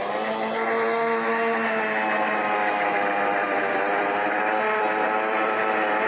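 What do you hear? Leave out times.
Electric motors of a homemade robot lawn mower running with its cutter on, giving a whine of several steady tones.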